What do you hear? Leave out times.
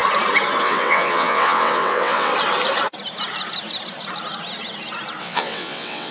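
Songbirds singing in a morning chorus.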